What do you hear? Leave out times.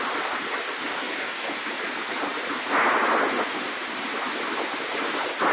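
Heavy rain mixed with hail pelting the ground and surrounding surfaces: a dense, steady hiss.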